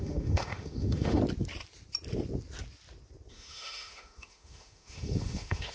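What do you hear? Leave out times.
Digging and scraping in dry, stony soil.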